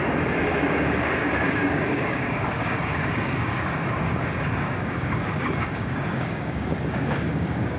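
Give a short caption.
Pakistan Railways passenger coaches rolling past close by as the train pulls out, their steel wheels running steadily on the rails.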